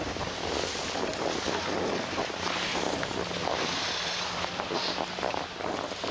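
Wind buffeting the camera microphone, mixed with the hiss and scrape of skis gliding over packed snow.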